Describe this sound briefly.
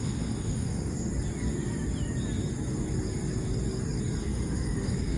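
Dawn ambience of insects chirring in a steady high chorus over a low steady rumble, with a few short bird chirps scattered through.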